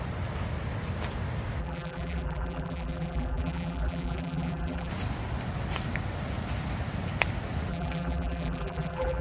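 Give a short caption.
Steady rushing of a distant, flood-swollen river.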